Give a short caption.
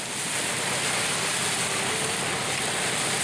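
Steady rush of sea water and wind from a boat under way, with wind buffeting the microphone.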